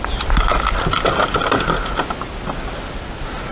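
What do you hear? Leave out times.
Handling noise on a head-mounted GoPro.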